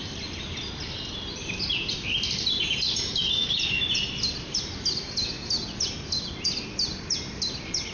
Chaumont-Gistoux, Belgique - In the woods
Walking threw the woods, the Eurasian Blackcap singing. 1:20 mn, I'm detected and one of the birds gives an alarm signal. Only the Common Chiffchaff is continuing, but quickly the territorial Eurasian Blackcap is going back to the elevated tree.